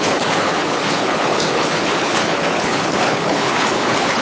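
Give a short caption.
Rain falling steadily: an even hiss of rain with scattered sharp ticks of single drops landing close by.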